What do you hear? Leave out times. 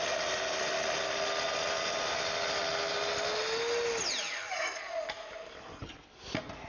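Kreg Adaptive Cutting System plunge track saw ripping a 2x6 along its guide track to take off the rounded edge.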